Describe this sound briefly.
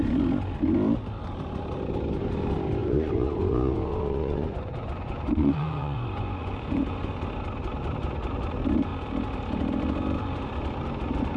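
KTM 300XC two-stroke dirt bike engine being ridden over a trail, revving up and down in short irregular bursts as the throttle is worked.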